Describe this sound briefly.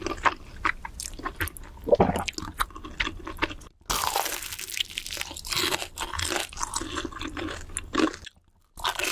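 Close-miked eating of black bean noodles (jjajangmyeon): slurping and chewing with crunching bites and wet mouth clicks, broken by a few short silent gaps.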